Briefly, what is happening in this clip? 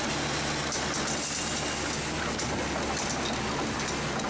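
In-cab sound of a 1991 Ford L9000 diesel plow truck under way: a steady engine drone under a continuous rushing rumble as the plow pushes snow along the road.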